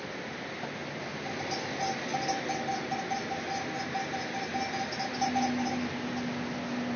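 Steady hiss of rain. For a few seconds in the middle, a rapid pulsing chirp, like an insect's trill, sounds over it. A low steady hum begins near the end.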